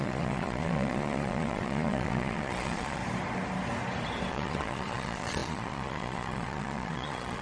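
Steady low hum of distant city traffic, with one short click about five and a half seconds in.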